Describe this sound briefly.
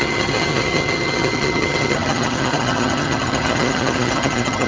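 Helicopter in flight heard from inside its cabin: a steady loud din of turbine and rotor with constant whining tones, which changes abruptly a few times.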